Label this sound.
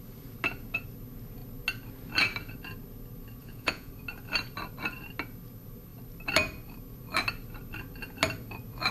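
seashell on glass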